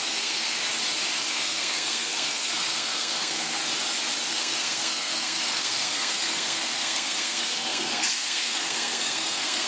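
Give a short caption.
CNC plasma cutting torch cutting steel plate: the arc gives a loud steady hiss, with a low steady hum underneath.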